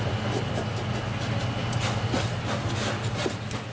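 Kitchen knife scraping the scales off a red grouper on a cutting board in quick, repeated strokes, over a steady low hum.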